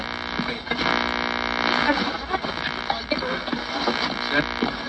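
Steady electrical buzzing hum with many overtones from a radio loudspeaker, starting just after the beginning and holding for about five seconds, with faint broken radio sounds around it.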